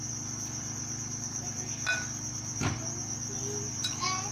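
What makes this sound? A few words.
potato masher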